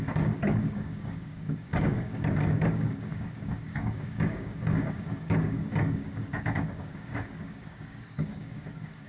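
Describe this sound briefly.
New Year's Eve fireworks: rockets and firecrackers going off in irregular bangs, often several in quick succession.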